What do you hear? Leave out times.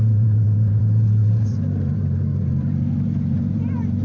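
Miniature park train running with a loud, steady low drone.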